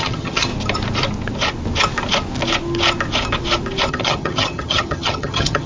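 A run of faint, irregular small clicks and ticks, a few a second: a speaker's metal binding post being screwed back on by hand.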